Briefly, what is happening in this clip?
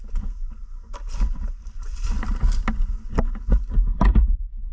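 Crunching and rustling of dry brush, twigs and leaf litter underfoot in irregular bursts, over a heavy low rumble of wind and movement buffeting the helmet-mounted microphone.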